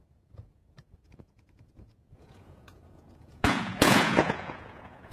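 Shotguns firing at doves: three sharp shots in quick succession, the first about three and a half seconds in and the last under two seconds later, each with a short echo trailing off.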